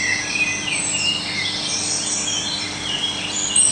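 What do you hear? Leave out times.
Several small birds chirping and twittering.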